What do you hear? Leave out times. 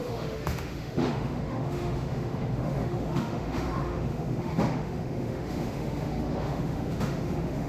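Supermarket ambience: a steady low rumble, like cart wheels rolling on a hard store floor, with background voices and a few sharp knocks or clicks.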